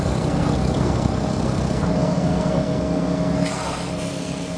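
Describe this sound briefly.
Steady engine drone with a constant humming tone, from the running fire apparatus and the hydraulic power unit that drives the rescue tools (Jaws of Life) cutting into a crashed sedan.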